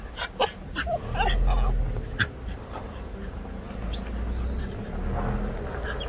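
Jindo dog whining several times in short rising and falling notes over the first couple of seconds, among a few sharp clicks and a brief low rumble, then fainter.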